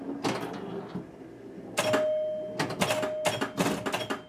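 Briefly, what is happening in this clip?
Williams Fun Fest electromechanical pinball machine in play: rapid clicking and clacking of its score reels, relays and solenoids as points are scored, in quick bursts.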